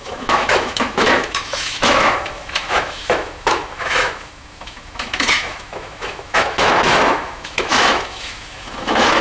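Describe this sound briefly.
A chimney inspection camera and its cable scraping, rubbing and knocking against the clay flue tile as it travels down the flue: a loud, continuous clatter of scrapes and knocks.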